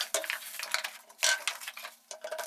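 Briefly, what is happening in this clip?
An 18 V cordless angle grinder and its cardboard box being handled and set down on a wooden table: a run of irregular clacks and knocks of hard plastic and cardboard on wood.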